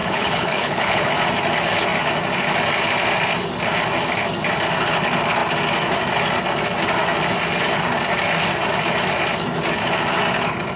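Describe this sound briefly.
Drill press running steadily while a small bit drills pin holes through a clamped block.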